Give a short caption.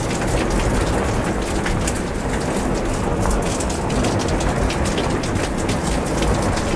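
Steady rain, a dense patter of individual drops on a surface.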